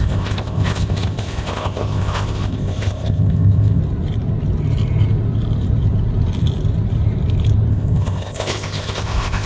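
Steady low rumble heard from inside a car stopped at a railroad crossing while a freight train passes, with scattered small clicks and scrapes.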